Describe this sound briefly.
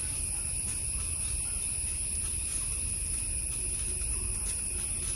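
A steady, high-pitched insect chorus drones on without a break.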